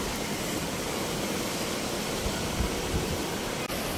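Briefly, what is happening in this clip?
Steady rainfall, an even hiss of rain.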